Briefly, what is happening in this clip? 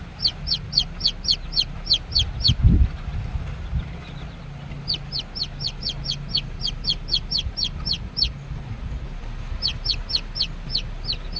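A young chick peeping loudly and over and over.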